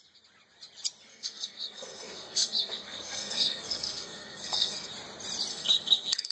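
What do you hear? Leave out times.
Peach-faced lovebirds chirping: many short, high-pitched chirps that rise and fall in pitch.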